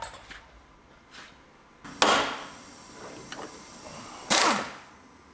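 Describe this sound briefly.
Hammer and wrench striking steel on a truck's front steering and axle parts: a few light knocks.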